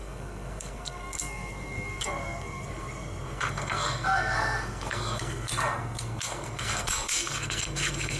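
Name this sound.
clutch plates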